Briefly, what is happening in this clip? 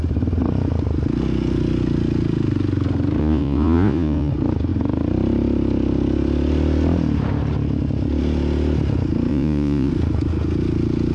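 Sport quad engine running hard on a dirt trail.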